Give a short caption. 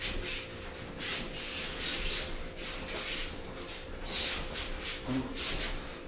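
Bare feet shuffling and sliding on a judo mat, with the cotton gis rustling as two judoka grip and move: a run of irregular scuffs.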